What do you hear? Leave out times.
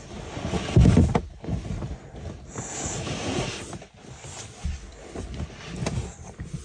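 A baby breastfeeding, with quiet sucking, swallowing and breathing through the nose.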